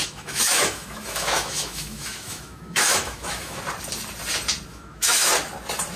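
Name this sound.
shovel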